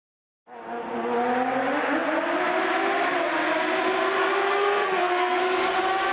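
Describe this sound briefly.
Renault Clio 2 RS's naturally aspirated four-cylinder engine accelerating hard uphill, its pitch rising through the gears.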